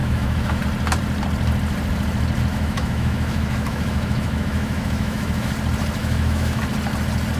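A sailboat's inboard engine running steadily, a low even drone, with a couple of faint clicks about one and three seconds in.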